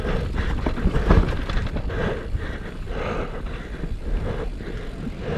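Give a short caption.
Mountain bike descending a dirt trail: tyres rolling over rough ground and the bike rattling and knocking over bumps, with wind rumble on the camera's microphone.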